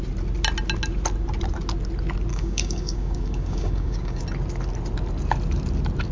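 Pitbull–German shepherd mix chewing and gnawing raw turkey close to the microphone, with scattered sharp clicks and clinks of teeth or meat against the glass dish, over a steady low hum.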